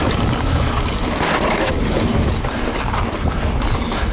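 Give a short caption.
Wind buffeting the microphone over the rumble and rattle of a mountain bike rolling fast down a dirt and rock singletrack trail.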